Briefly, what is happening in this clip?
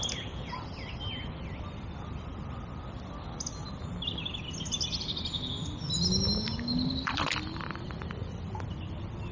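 Several songbirds singing and calling in short chirps and warbling phrases. A few sharp clicks cut through.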